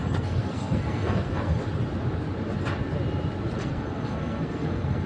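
Mumbai suburban electric local train running slowly on the rails: a steady rolling noise of wheels on track, with a few sharp clicks scattered through it.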